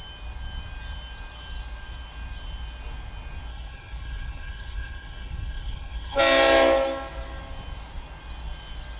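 An approaching diesel locomotive sounds its horn: one blast about a second long, roughly two-thirds of the way through, over a steady low rumble.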